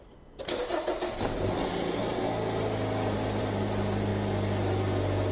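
2015 Dodge Dart's four-cylinder engine cranked and started about half a second in, catching quickly and settling into a steady idle; the crank is a normal one, as the battery tester reports.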